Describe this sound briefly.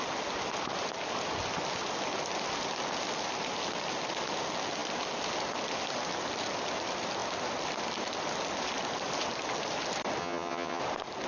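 Steady rain falling on a forest trail: a dense, even patter of raindrops.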